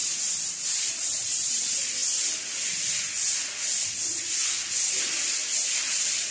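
Several brooms scrubbing a wet concrete floor: overlapping scratchy swishes in strokes about twice a second.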